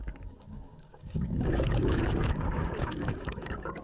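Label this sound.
underwater bubbles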